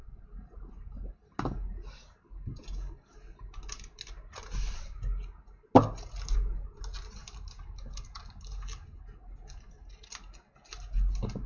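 Trading cards and rigid plastic toploaders being handled on a table: scattered clicks, taps and rustles, with a sharp knock about one and a half seconds in and a louder one about five and a half seconds in.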